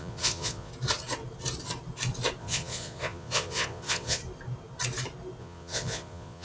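Small blue-handled scissors snipping a strip of paper, cutting a row of short fringe slits: a faint, quick series of crisp snips, about two or three a second, with a short pause midway.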